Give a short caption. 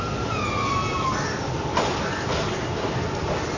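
Calcutta electric tram running along street track, clanking, with knocks from the wheels and a steady whine held throughout.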